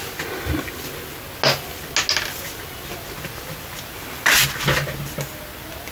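Paper being handled and pressed down on a craft mat: a few sharp taps and clicks, the loudest about one and a half seconds in, then a short scrape about four and a half seconds in.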